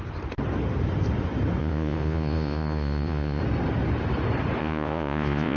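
Wind buffeting the phone's microphone, a steady rough rumble that grows a little louder near the end.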